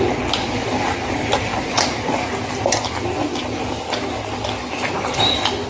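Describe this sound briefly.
Chewing and biting fried chicken: irregular soft crunches and mouth clicks.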